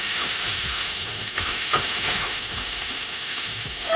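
Bone-in ribeye steak sizzling steadily in its own rendered fat in a hot nonstick aluminum pan, with no oil added. A few light taps sound as silicone-tipped tongs lift the steak.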